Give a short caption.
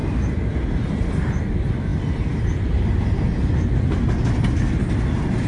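Intermodal freight train of double-stack container well cars rolling past.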